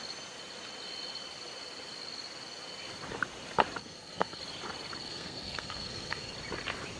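Insects chirring in a steady high drone, with a few soft footsteps on a dirt path about halfway through.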